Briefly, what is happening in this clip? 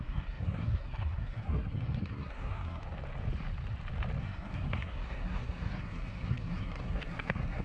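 Wind rumbling steadily on the microphone while a cross-country mountain bike rides over rough trail, with many scattered clicks and rattles from the bike and the ground.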